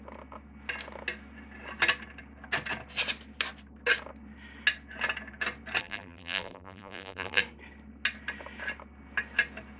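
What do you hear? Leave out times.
Metal hand tools clinking and scraping on a brass shower-spout fitting on a copper pipe, as an adjustable wrench and a hex key are set on it and turned: many irregular sharp clicks and taps over a steady low hum.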